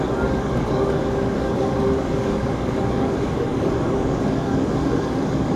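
Indoor skydiving wind tunnel's airflow rushing steadily and loudly, heard from inside the flight chamber with the wind blowing over the microphone.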